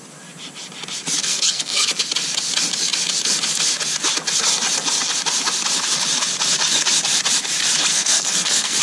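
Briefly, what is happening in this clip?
A blunt kitchen knife sawing through soft, partly cured expanding foam.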